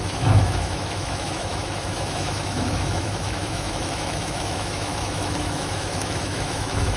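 Thick masala gravy simmering in a kadai on a medium gas flame, bubbling steadily as the oil begins to separate. There is a soft low thump about half a second in.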